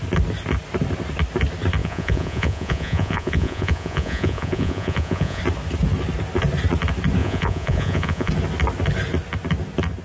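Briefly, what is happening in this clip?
Muffled bumps, knocks and rubbing heard from a microphone hidden inside a carried attaché case, over a steady low rumble; the knocks come thick and irregular.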